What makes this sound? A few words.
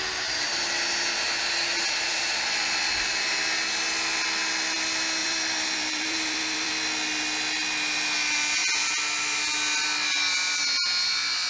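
circular saw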